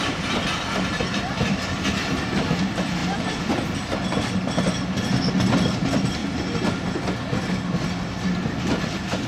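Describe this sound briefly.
PT INKA-built broad-gauge passenger coaches rolling past, their wheels clattering steadily over the rail joints with a continuous rumble underneath.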